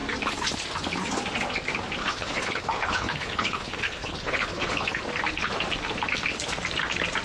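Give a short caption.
Battered chops deep-frying in hot sunflower oil in a kadai: a steady, irregular crackling sizzle.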